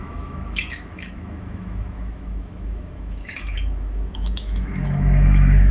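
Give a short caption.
A small bottle of red colouring being handled and squeezed over slime in a glass bowl: scattered sharp clicks and taps.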